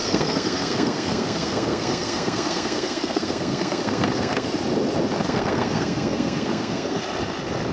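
Helicopter flying overhead and moving away, a loud steady mix of rotor and turbine noise; the high whine fades a little near the end.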